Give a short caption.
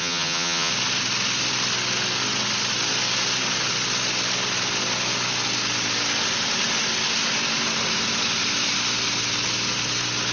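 The Rolls-Royce Merlin V12 engines of an Avro Lancaster running on the ground with propellers turning, a loud steady drone.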